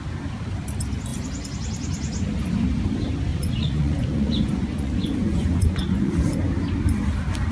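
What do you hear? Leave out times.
Backyard ambience: small birds giving short high chirps, with a few brief high buzzy trills, over a low steady rumble.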